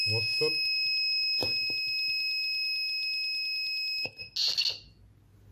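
Piezo buzzer on a TP4056 lithium charger module sounding a steady high-pitched alarm tone. It is driven from the module's blue charge-complete LED, which is lit because no battery is connected. About four seconds in the tone cuts off as a lithium cell is pushed into its holder and charging starts, and a short loud scraping clatter comes as the cell seats, with a sharp click a little earlier.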